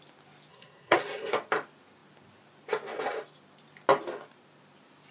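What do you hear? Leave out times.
Handling noise on a tabletop: three short clattering scuffs, each starting with a sharp knock, as a gloved hand sets a small black object down.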